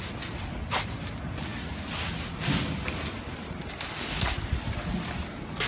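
Plastic trash bags full of dried weeds rustling and knocking as they are handled and pushed into the back of a van, in irregular bursts over a steady low rumble.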